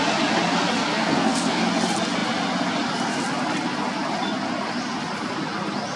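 Steady rushing background noise like passing road traffic, slowly fading, with a few faint high chirps in the second half.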